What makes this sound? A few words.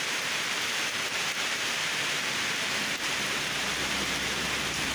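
rain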